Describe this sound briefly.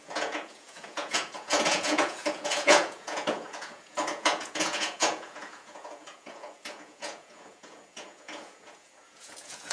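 Scattered knocks and clatter from handling the microwave against the cabinet.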